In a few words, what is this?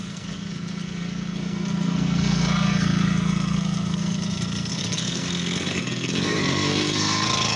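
motorcycle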